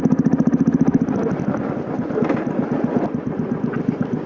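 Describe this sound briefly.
Royal Enfield single-cylinder engine running on the move through an aftermarket Dolphin silencer.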